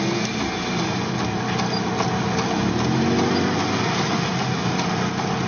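Lifted Toyota 4Runner on large mud tyres revving its engine as it pushes through mud toward a steep bank. The engine climbs in pitch twice, once right at the start and again about two and a half seconds in.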